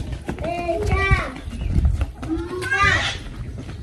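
Young children's voices calling out in a few short, high-pitched cries that bend up and down in pitch, one pair about a second in and another near the end.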